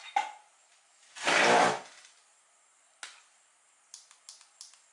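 Tools being handled over a transmission: two sharp clicks, a loud breathy whoosh about one and a half seconds in, then a single click and a quick run of about five light ticks near the end.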